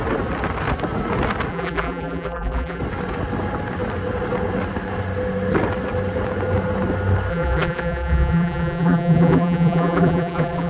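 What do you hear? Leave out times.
Passenger ferry underway: its engines drone steadily beneath wind on the microphone and water rushing past the hull.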